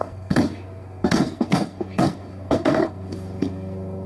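About seven sharp knocks and clacks over three seconds as a plastic glue bottle, tools and a pine handle are handled and set down on a cloth-covered plywood shield.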